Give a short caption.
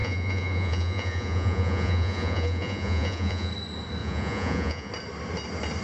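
Loaded grain hopper wagons rolling past at close range.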